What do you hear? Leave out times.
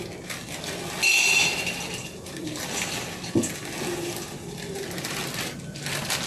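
Clear plastic bag crinkling and rustling as it is handled.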